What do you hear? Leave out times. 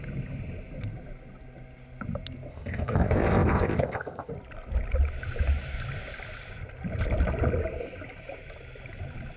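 A diver's scuba regulator heard underwater: exhaled bubbles rumble and gurgle in four loud bursts, with quieter breathing between them.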